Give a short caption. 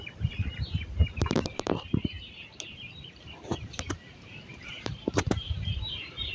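Birds chirping in many short, rapid notes, with a series of sharp clicks and knocks scattered through.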